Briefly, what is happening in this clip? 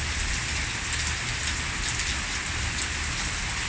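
Steady rain falling on a garden and porch, an even hiss with scattered sharper drop ticks and a low rumble underneath.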